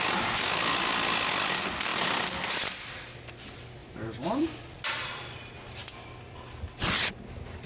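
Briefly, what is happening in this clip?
Socket ratchet clicking in repeated bursts as it backs out the 15 mm bolts holding the master cylinder to the brake booster.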